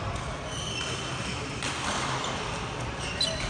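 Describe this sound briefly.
Badminton rally.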